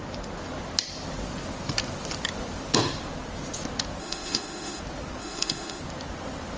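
Diecast toy car's baseplate and body being pressed together by hand, clicking as the parts seat: two sharp snaps about a second and two and a half seconds in, then a string of lighter clicks and taps.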